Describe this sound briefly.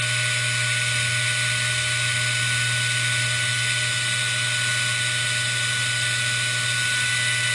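Hobby CNC router's spindle running steadily while the cutter mills sheet stock: a constant high whine over a low hum.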